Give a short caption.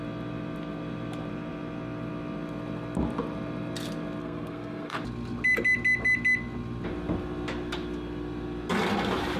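Five quick beeps from the oven's control panel.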